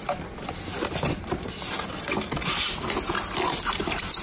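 Rustling and scraping of packaging being handled as parts are lifted out of a kit box: a foam insert and cardboard rubbing against the foam tray, with plastic bags crinkling. It comes as irregular rustles and scrapes, loudest about three to four seconds in.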